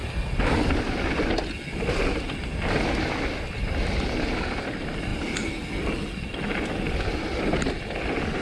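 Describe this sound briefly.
Mountain bike descending a rough dirt trail at speed: a steady rush of tyre noise on dirt and stones and rattling of the bike, with wind on the microphone and a few faint clicks.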